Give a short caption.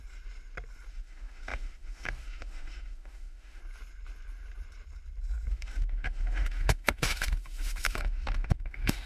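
Wind buffeting a pole-held action camera's microphone as a snowboard runs downhill: a steady low rumble with scattered scrapes of the board over snow.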